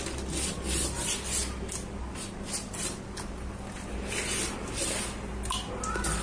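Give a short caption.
Silicone pastry brush stroking an oil-and-water mix onto a thin sheet of yufka dough: a faint run of soft, irregular rubbing strokes, over a low steady hum.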